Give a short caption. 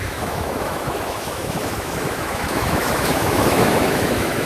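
Small surf waves breaking and washing up a sandy beach.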